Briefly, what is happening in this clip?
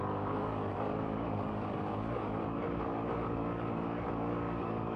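Motorcycle engine accelerating hard, its note climbing in pitch and dropping back several times as it goes through the gears in a full-throttle race, over heavy wind rush on the helmet-camera microphone.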